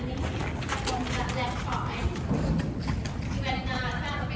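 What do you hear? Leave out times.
A horse's hoofbeats on the soft surface of an indoor arena as it passes close by, with a woman's voice talking over them.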